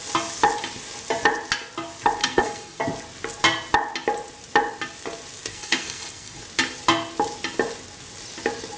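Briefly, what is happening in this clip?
Chopped onion sizzling in hot oil in a stainless steel pan, with frequent irregular clicks and scrapes of a utensil stirring against the pan.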